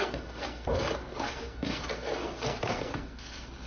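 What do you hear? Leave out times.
A hair straightener being unboxed: cardboard and plastic packaging rustling and scraping in irregular bursts, with many small clicks and knocks from handling.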